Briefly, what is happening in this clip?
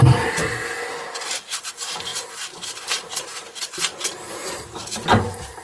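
Wrench working on an old chrome compression shutoff valve under a sink: metal clicks, scrapes and rubbing as the valve stem is loosened and unscrewed so its worn washer can be replaced. There is a louder clatter late on.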